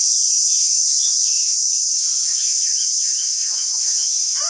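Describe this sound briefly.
A steady, high-pitched insect drone.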